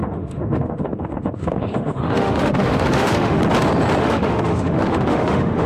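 Heavy wind buffeting the microphone as it moves, a rough, fluttering rush that gets louder about two seconds in.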